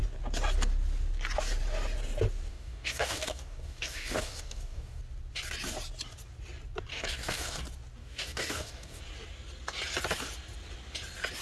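Pages of a thick photo book being turned in quick succession, a short papery swish roughly once a second.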